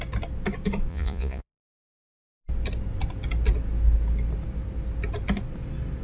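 Computer keyboard typing: irregular key clicks over a faint steady hum, with a dead-silent break of about a second near one and a half seconds in.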